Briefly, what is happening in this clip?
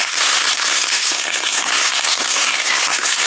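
Plastic bubble-wrap packaging crinkling and rustling as hands dig through it and unwrap a lock cylinder.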